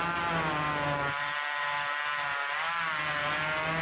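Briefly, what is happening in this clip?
Gasoline chainsaw cutting into a standing tree trunk, its engine pitch repeatedly rising and falling as the chain bites into the wood and frees up again.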